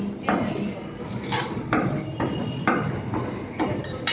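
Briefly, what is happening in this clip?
Metal spatulas scraping and tapping on a stainless steel cold plate as an ice cream layer is spread and squared off. It comes as irregular clinks and scrapes.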